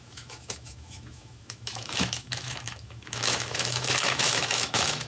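A bag crinkling and rustling as items are handled. It starts with a few faint crackles and turns louder and denser about halfway through.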